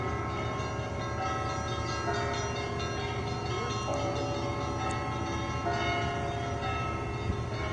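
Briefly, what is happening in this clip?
Orthodox church bells ringing.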